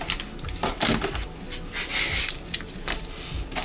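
Cardboard box being picked up and handled: a knock about a second in, then cardboard rubbing and scraping with small clicks.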